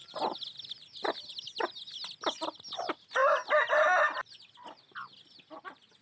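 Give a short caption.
Native chickens: chicks peep constantly in a high chorus while a hen clucks in short calls.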